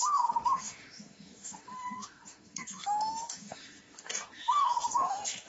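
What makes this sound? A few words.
macaque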